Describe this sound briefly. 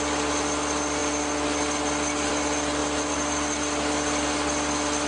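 1885 Ober copying lathe, an old chain- and belt-driven axe-handle lathe, running steadily: a continuous mechanical hum with a constant note and no breaks.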